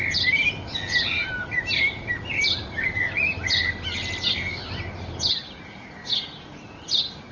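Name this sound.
songbird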